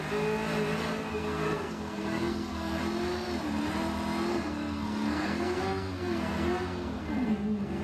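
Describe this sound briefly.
Chevrolet C10 pickups doing burnouts.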